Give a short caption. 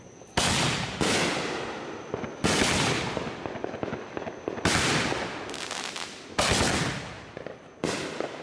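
Aerial fireworks bursting overhead: a few faint crackles.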